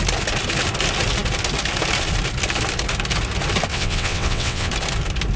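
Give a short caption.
Hail and heavy rain pelting a car's roof and windshield, heard from inside the cabin: a loud, unbroken clatter of countless hard hits over the rush of the downpour.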